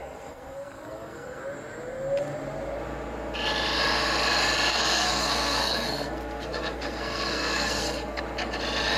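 A wood lathe spinning a small wooden knob blank while a hand-held turning tool cuts its end face flat. From about three seconds in there is a steady scraping hiss of the cut, with a couple of brief breaks as the tool lifts off.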